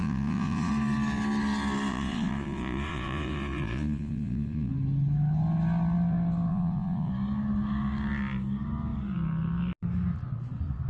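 Turbocharged side-by-side UTV engines at racing revs on ice. One engine holds a high pitch, then drops away about three and a half seconds in, and another climbs steadily and falls off near the end as the machines pass.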